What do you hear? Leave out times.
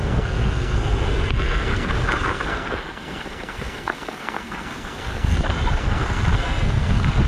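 Wind buffeting the camera's microphone as a mountain bike descends at speed, mixed with tyre rumble and scattered knocks as the bike rattles over the dirt trail.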